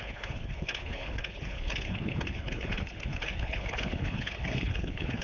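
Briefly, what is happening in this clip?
Antique farm tractor engines running while pulling plows through soil.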